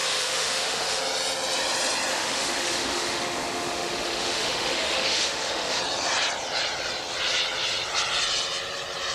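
Giant-scale Hawker Hunter RC model jet's turbine running loud as the jet flies past, with a phasing whoosh at first. From about five seconds in, the jet noise swells in several short gusts as the plane banks overhead.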